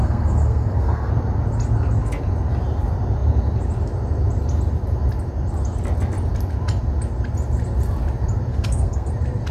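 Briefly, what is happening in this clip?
Outdoor ambience.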